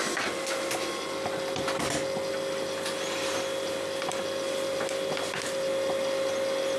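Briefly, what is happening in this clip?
Handling noise of a hand-held camera being moved and turned around.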